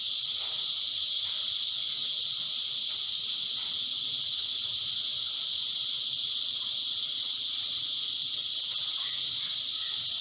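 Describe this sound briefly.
Cicada chorus: a loud, steady, unbroken high-pitched drone.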